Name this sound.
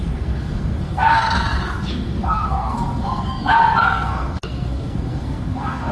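animal call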